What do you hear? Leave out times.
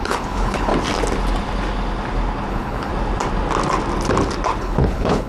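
A horse's hooves clopping on pavement.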